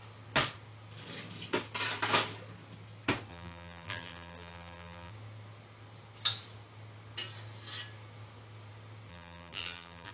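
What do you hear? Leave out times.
Metal cookware and utensils clanking and clinking.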